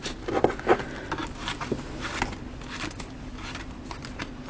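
Pokémon trading cards being handled and gathered up by hand: a string of soft, irregular taps, clicks and rustles of card stock.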